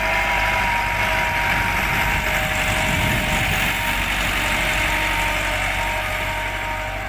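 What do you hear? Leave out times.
Farm tractor engine running steadily while pulling a field implement.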